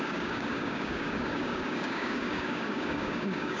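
Steady background noise with no distinct events, an even hiss-like hum.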